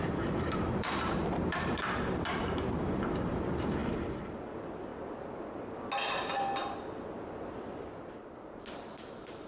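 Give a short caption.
Kitchen work.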